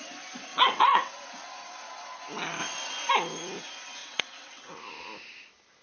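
A dog barking while it spins chasing its tail in play: two sharp barks about half a second in, then two more around two to three seconds in.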